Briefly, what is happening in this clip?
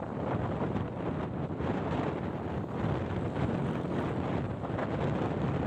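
Heavy wind buffeting the microphone of a moving motorcycle, a steady dense rush that drowns out other sound.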